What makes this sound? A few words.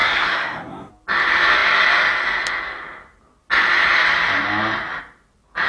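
parrot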